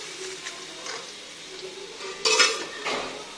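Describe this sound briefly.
Sliced onions frying in oil in a karahi, a low steady sizzle, while a metal slotted spatula stirs them, scraping and clinking against the pan in irregular strokes with short pauses between.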